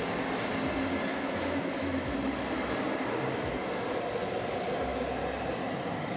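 Electric locomotive running light along the tracks: a steady rumble of wheels on rail with the hum of its running gear.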